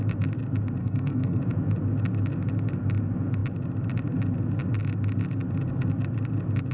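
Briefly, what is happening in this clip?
Steady cabin noise of an airliner in cruise: a constant low drone of jet engines and rushing air, with a fine crackle on top.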